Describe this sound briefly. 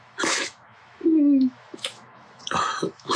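A man crying: sharp sniffs and short sobbing breaths.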